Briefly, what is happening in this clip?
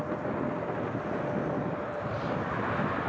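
Airbus A330-243 jet airliner with Rolls-Royce Trent 700 engines rolling out along the runway after landing.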